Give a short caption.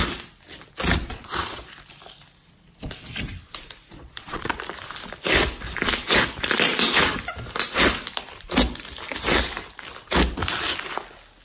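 Thick glossy slime mixed with clay being kneaded, squeezed and stretched by hand, giving sticky crackling and popping sounds in bursts with brief pauses.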